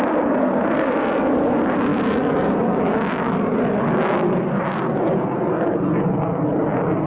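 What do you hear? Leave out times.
Loud jet noise from a MiG-35 fighter's twin Klimov RD-33MKV turbofans as it flies an aerobatic display overhead, with a ragged, crackling texture.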